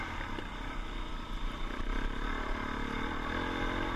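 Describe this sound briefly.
Motorcycle engine running under way.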